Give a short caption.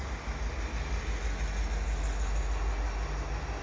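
Diesel freight locomotives, a CN EMD SD70M-2 and a GE C44-9W, pulling a freight train across a rail overpass.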